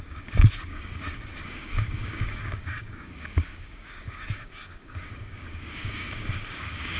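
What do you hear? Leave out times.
Skis hissing through powder snow in a run of turns, the hiss swelling and fading with each turn, with wind on the microphone.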